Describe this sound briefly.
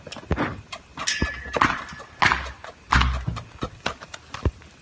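Hoofbeats of a young sorrel Quarter Horse colt moving about a dirt pen: an uneven run of steps.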